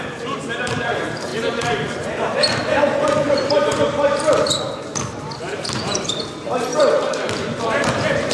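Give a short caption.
Basketball dribbled and bouncing on a gym court during live play, a run of short sharp bounces mixed with indistinct shouting voices.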